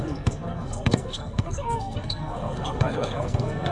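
A basketball bouncing a few times at an irregular pace on a hard court, over the steady chatter and calls of a crowd of students.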